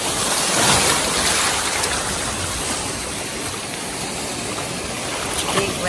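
Sea waves breaking and washing against granite shoreline boulders, a steady rushing noise that swells about half a second in.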